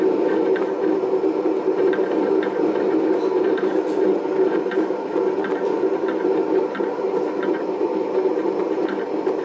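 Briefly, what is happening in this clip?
Monu-cut 24-inch cutting plotter running as it cuts sheet material. Its motors drive the cutter carriage and feed rollers, making a steady mechanical whir with fast small fluctuations.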